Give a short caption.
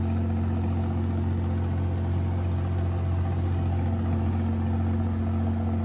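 Massey Ferguson tractor's diesel engine running at a steady, unchanging pitch while the tractor drives along the road.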